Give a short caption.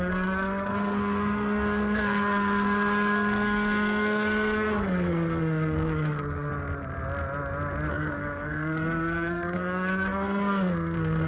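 125cc TAG two-stroke kart engine heard onboard at race pace.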